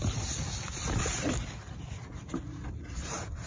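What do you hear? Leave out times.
Stiff paper shopping bags and packaging rustling and scraping as they are handled, in irregular bursts with occasional knocks.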